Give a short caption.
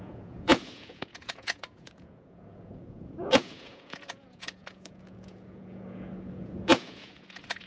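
Rifle fired from beside a parked ute.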